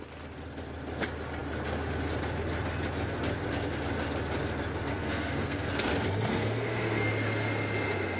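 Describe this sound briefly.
Soviet-era tank's diesel engine running, swelling louder at times, with about six sharp gunshots at irregular intervals.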